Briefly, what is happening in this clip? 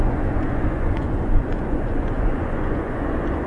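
Jet engines of a Boeing 777 airliner running at low power as it rolls slowly along the runway.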